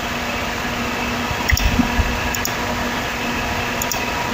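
A few faint computer mouse clicks, spaced roughly a second apart, over near-silent room tone.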